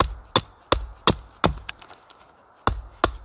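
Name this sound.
hatchet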